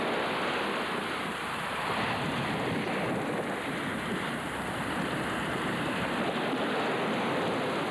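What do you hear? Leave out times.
Sea waves washing onto a sandy beach.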